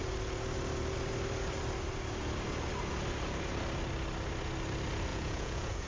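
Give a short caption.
Sodi RT8 rental kart's four-stroke engine running hard on track, heard from on board, its pitch slowly rising and falling with the throttle through the lap, over a heavy low rumble and vibration.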